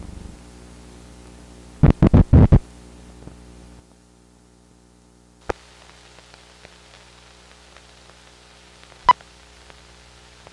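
Soundtrack of a 16mm film's countdown leader played on a projector: a steady hum with a quick cluster of about five loud pops a little over one and a half seconds in, then the sound cuts out sharply about three and a half seconds in. After a single click, one very short beep sounds, the sync 'two-pop' that lands on the 2 of the countdown.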